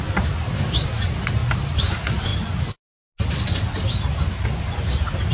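Small birds chirping in short, repeated calls over a steady low background rumble, with a few light clicks; the sound cuts out completely for a moment about halfway through.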